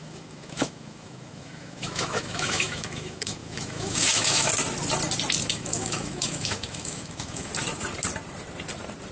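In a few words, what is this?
water splashing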